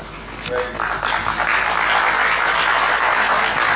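Audience applauding, building up about a second in and then holding steady.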